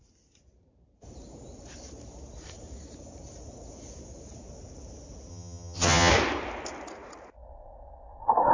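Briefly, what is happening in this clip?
Saiga-12 12-gauge shotgun fire.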